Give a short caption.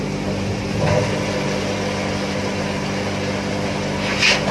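Minced meat sizzling as it is browned in an aluminium pot, a steady hiss.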